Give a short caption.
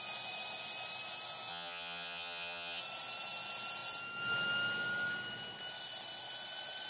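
Bryant 100,000 rpm high-speed spindle running on a test bench, a high whine rising slowly and steadily in pitch as the spindle is brought up in speed during its final run-off test.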